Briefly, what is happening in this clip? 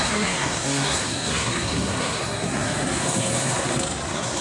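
Align T-Rex 700E DFC electric RC helicopter with an Align 800MX motor flying: steady rotor noise with a high motor whine.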